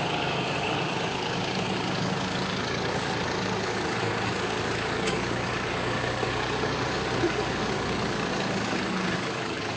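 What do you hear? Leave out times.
John Deere 5050D tractor's three-cylinder diesel engine running steadily at low revs as the tractor drives slowly along a rough dirt track, with a few brief clicks.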